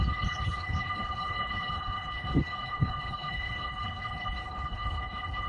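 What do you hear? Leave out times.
Dutch level-crossing warning bells ringing steadily, several high tones at once, as the half-barriers come down. Irregular low rumbles run underneath.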